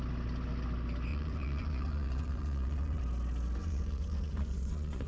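A fishing boat's engine running steadily, a deep continuous drone with a low hum beneath it, as the boat moves off to a new fishing spot.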